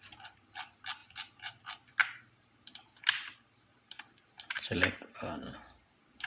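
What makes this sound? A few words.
computer keyboard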